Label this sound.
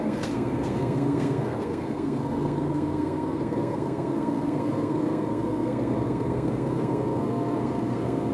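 bus engine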